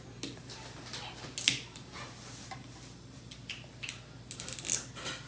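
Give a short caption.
Fingers picking at and peeling the wrapping of an L.O.L. Surprise toy ball: faint scattered crinkles and clicks.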